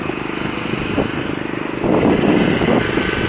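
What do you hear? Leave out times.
Rally car engine idling, a steady hum, with louder uneven spells a few times.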